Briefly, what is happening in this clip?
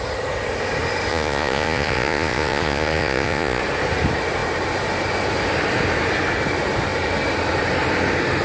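Great Western Railway Intercity Express bi-mode train passing close by on diesel power, its underfloor engines and wheels on the rails making a steady loud noise.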